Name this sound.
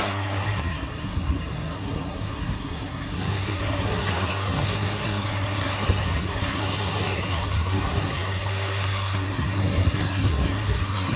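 diesel engine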